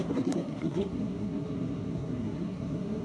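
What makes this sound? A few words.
door lock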